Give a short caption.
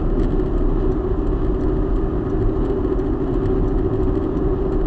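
Steady road and engine noise of a car cruising at highway speed, heard inside its cabin.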